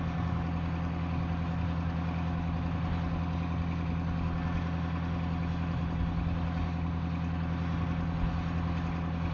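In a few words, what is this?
military vehicle engine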